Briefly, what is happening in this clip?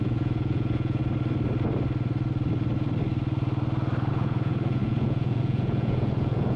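Motorcycle engine running at a steady pitch while riding, with no revving up or down.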